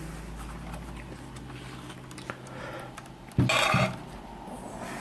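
Metal clattering briefly about three and a half seconds in as hard metal parts are handled on a workbench, over a faint steady low hum.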